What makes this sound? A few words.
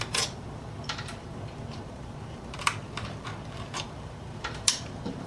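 wood knocking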